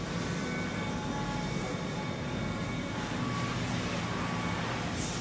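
Steady mechanical din of factory machinery, with a few faint tones coming and going.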